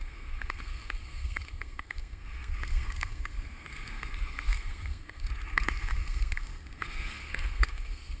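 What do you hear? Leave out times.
Skis sliding and carving down a groomed snow piste, a hiss and scrape of the edges on snow that swells and fades, over a low rumble of wind buffeting the microphone of a head-mounted camera.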